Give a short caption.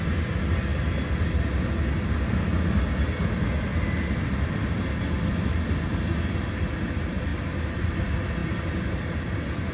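Railroad tank cars of a freight train rolling past at a steady speed: a continuous rumble of steel wheels on the rails.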